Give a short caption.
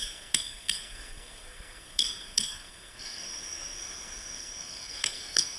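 A hammer driving tent stakes into the ground.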